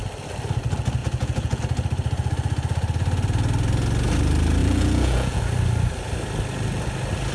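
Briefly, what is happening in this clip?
Motorcycle being ridden, its engine running under a heavy low rumble.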